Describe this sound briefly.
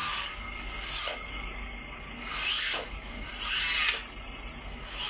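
Hydraulic system of a radio-controlled model skid steer loader whining in about six short bursts as its bucket and loader arms are worked from the transmitter, the high whine sliding up and down in pitch with each stick movement.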